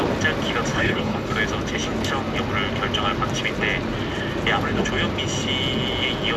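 Steady road and rain noise inside a car driving on a wet road in the rain, with a brief high steady tone about five and a half seconds in.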